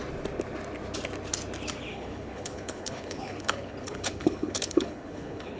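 Irregular sharp clicks and taps as a common myna pecks at grapes on a plate, its beak and claws striking the plate and the windowsill; the loudest taps come about four to five seconds in.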